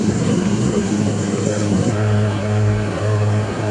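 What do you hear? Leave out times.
Jet engine of the MQ-25 unmanned tanker passing the camera on its takeoff climb.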